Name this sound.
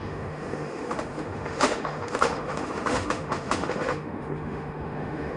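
plastic parts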